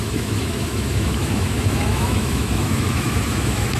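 Steady low outdoor rumble by the riverbank, with one sharp click near the end.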